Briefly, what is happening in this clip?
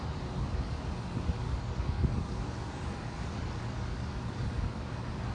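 De Havilland Dash 8-400 turboprop airliner landing.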